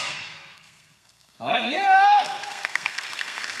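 Hip-hop dance track cuts off, its reverb dying away to near silence. About one and a half seconds in, a loud voice calls out in a rising-and-falling shout, with scattered claps after it. Another such call comes near the end.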